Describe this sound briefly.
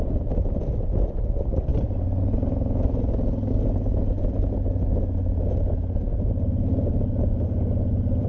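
Honda VTX1300C V-twin running steadily while the motorcycle is ridden, with a low road rumble.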